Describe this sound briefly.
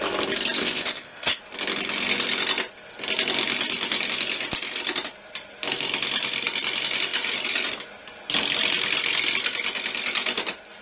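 Oak blank spinning on a wood lathe being roughed down toward a cylinder with a straight-edged roughing chisel.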